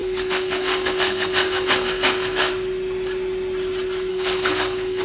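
Fresh ginger being grated on a stainless steel box grater, in quick grating strokes about four a second, with a pause after the first run and a few more strokes later. A steady hum runs underneath.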